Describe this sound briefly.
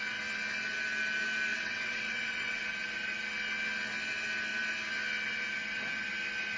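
Channel Master 1.2 m satellite dish's motorised actuator whirring steadily as it slews the dish across the satellite arc. The whine holds an even pitch.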